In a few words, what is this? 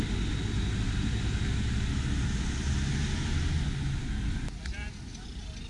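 tram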